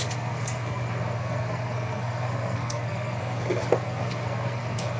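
Steady low room hum, with a few faint light clicks and taps of trading cards being handled and set down.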